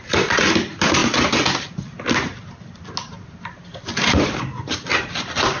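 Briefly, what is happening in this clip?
Knife slitting the packing tape on a cardboard box and the flaps being pried open: a run of scratchy rasps and clicks.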